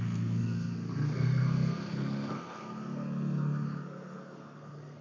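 A low vehicle engine hum, swelling about a second in and again about three seconds in, then fading near the end.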